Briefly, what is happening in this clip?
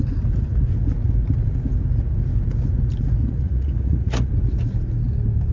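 Kia Picanto driving over a rough gravel road, heard from inside the cabin: a steady low engine hum under loud tyre rumble.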